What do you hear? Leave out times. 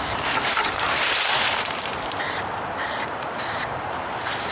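Aerosol spray-paint can hissing steadily as a coat of paint is sprayed, with a couple of louder passes.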